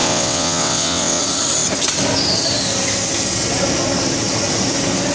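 Steady machinery noise of a compressor assembly line, running with a constant hiss, with a sharp click about one and a half seconds in.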